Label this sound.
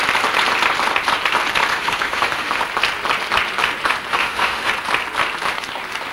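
applause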